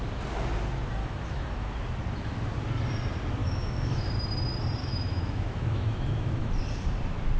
Soundscapes > Urban
250801 115730 PH Loud siren in Calapan
Loud warning siren in Calapan city at 12PM. Everyday at 7AM, 12PM and 5PM, people living in Calapan city (Oriental Mindoro, Philippines) can hear the loud siren audible at #0:42. As I recorded it as 12PM, one can also hear some people passing by while chatting, and traffic in the town. Recorded in August 2025 with a Zoom H6essential (built-in XY microphones). Fade in/out applied in Audacity.
alarm, alert, ambience, atmosphere, bomb, Calapan-city, city, civil, danger, defence, disaster, field-recording, fire, hurricane, loud, military, noisy, people, Philippines, siren, soundscape, tornado, town, traffic, typhoon, urban, vehicles, voices